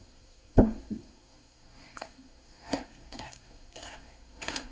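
Broad-bladed kitchen knife chopping garlic cloves on a wooden cutting board: a dull thump about a second in, then a run of light, irregular taps of the blade on the board.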